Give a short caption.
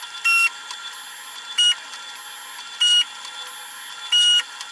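A 3D printer's stepper motors whining briefly as the print head and bed jump between probe points during automatic bed-leveling mesh probing.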